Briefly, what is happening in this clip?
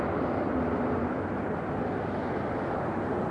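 Jet engines of a twin-engine airliner on final approach.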